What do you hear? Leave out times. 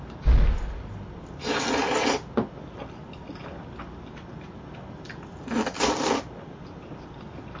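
Jjajangmyeon noodles slurped from chopsticks.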